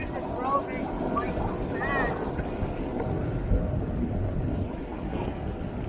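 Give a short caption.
Steady rolling and wind noise from riding along an asphalt road.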